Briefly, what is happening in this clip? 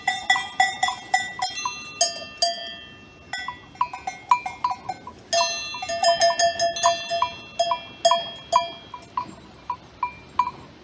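Several cowbells of different pitches clanking irregularly and ringing on as cows move their heads.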